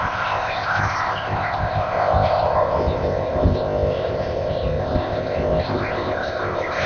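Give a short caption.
Race car engines droning at a distance as cars lap the circuit, several engine notes overlapping.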